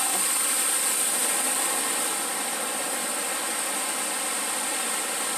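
Steady rushing of creek water flowing over rocks, easing off a little about one and a half seconds in.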